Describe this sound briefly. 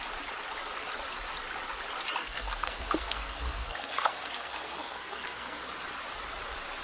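Shallow rocky stream flowing steadily.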